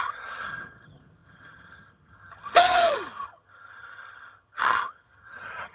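Short, sharp breaths close to the microphone, four in all, against the faint high whine of a small electric hotliner plane's inrunner motor and propeller in flight. About two and a half seconds in, with the loudest breath, a high whine holds and then drops steeply in pitch.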